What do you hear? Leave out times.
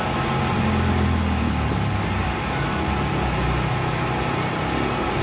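Milling machine running, its spindle driving an end mill that cuts a valve relief pocket into a piston crown: a steady machine hum with several constant high tones over a shifting low rumble.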